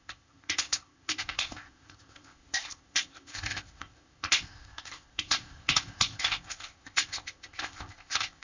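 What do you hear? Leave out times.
Hand chisel work in a pine board: a claw hammer tapping a steel chisel.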